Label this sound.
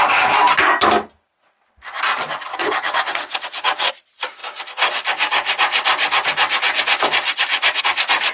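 handsaw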